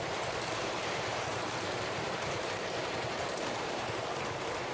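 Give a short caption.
HO-scale model train, a Fleischmann BR 39 steam locomotive with passenger coaches, running along the track with a steady rattle.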